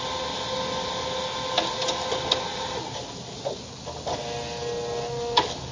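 HP LaserJet CP1025 colour laser printer's mechanism running: a steady motor whine with a few sharp clicks. Midway the whine falls away and a different whine runs for about a second, then a click, and the first whine resumes.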